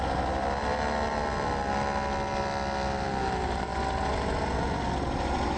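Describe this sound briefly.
Paramotor engine and propeller running at low throttle.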